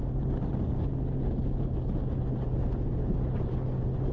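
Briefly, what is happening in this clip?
Boat outboard motor running steadily under way, a constant low drone, with wind rushing over the microphone.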